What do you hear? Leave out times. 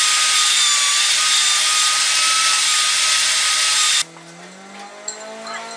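Angle grinder clamped in a vise, running a sanding disc with a high whine while a forged spring-steel spoon is sanded against it.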